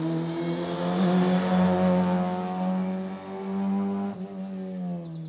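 A race car's engine held at high, steady revs, growing louder to its loudest about one and a half seconds in, then fading away toward the end.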